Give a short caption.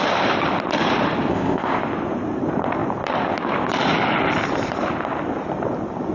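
Aerial fireworks going off.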